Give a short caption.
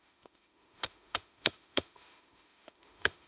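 Beavercraft AX1 short-handled hatchet splitting a thin stick on a log.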